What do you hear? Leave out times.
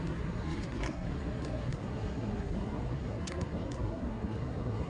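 Steady low rush of fast-moving water below a spillway, with a few light clicks scattered through.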